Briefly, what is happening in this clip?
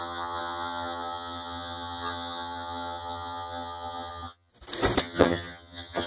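Air compressor running steadily, inflating a riding-mower tire's inner tube through a hose and chuck on the valve stem.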